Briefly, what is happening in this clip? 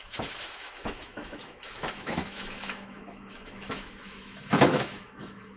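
Kitchen clatter: a run of light knocks and bumps as things are handled.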